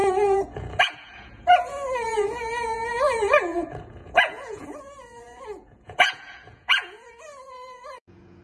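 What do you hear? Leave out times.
Australian Shepherd whining and howling in long drawn-out calls that bend and fall in pitch, with several short sharp barks between them, begging at its empty bowl.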